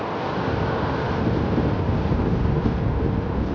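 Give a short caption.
Wind buffeting the microphone while riding a Onewheel electric board: a steady, loud rumble with a faint steady hum underneath.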